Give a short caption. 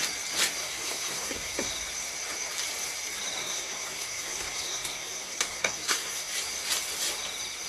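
Rice frying in butter in a wok over a wood fire: a steady sizzle, with a spatula scraping and knocking against the pan many times. Crickets trill steadily behind it.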